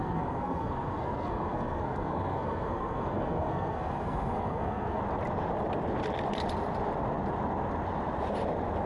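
Steady rush of road traffic crossing the highway bridge overhead, with a few small clicks about six and a half seconds in.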